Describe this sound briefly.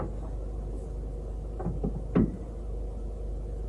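Vehicle engine idling with a steady low rumble while the winch is readied.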